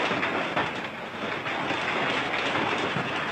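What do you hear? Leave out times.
Heavy hailstorm.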